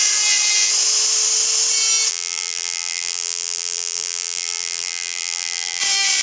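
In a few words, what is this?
die grinder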